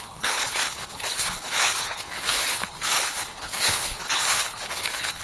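Footsteps crunching through dry fallen leaves, about two steps a second.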